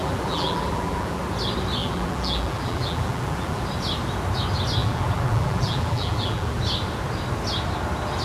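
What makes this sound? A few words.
animal chirps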